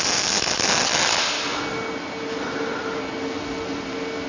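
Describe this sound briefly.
MIG welder arc laying weld beads on steel.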